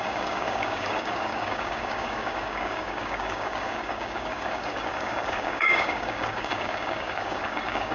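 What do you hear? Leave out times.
Pot of instant noodles and eggs simmering on a gas burner, a steady bubbling hiss.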